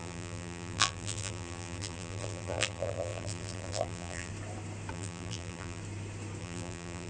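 Scattered light clicks and crinkles from a plastic spaghetti-sauce pouch being squeezed out over a pot, over a steady low hum.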